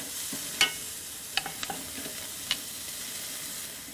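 Sliced onion and spiralized apple sizzling in oil in a cast iron skillet, stirred with metal tongs that click sharply against the pan a few times.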